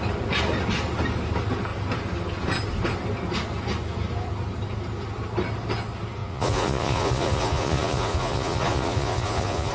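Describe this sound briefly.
Narrow-gauge railway locomotive's engine running with a steady low throb.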